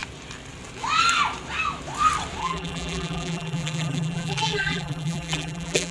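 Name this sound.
voices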